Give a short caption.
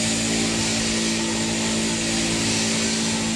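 Electric sheep-shearing machine running steadily: a constant, even hum with a hiss over it.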